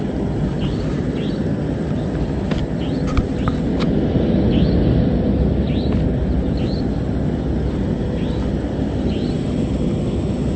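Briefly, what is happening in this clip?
Outdoor ambience.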